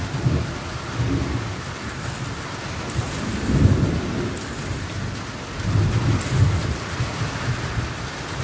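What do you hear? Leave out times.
Thunderstorm: steady rain falling on the trees.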